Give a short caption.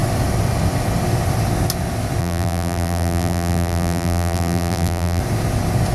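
Steady low drone of HVAC machinery running in a mechanical room, with a couple of faint clicks from hand tools.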